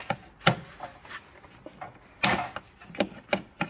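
Gear-selector cables being pushed up through the holes in a short-shifter's metal base by hand: a string of irregular clicks and knocks with rubbing between them, and a louder scrape about two and a half seconds in.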